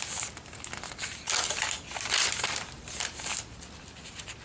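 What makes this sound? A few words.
paper pages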